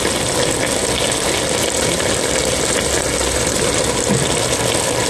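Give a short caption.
Cabbage and chicken curry sizzling in the pot as it cooks down dry: a steady hiss scattered with small crackles and pops.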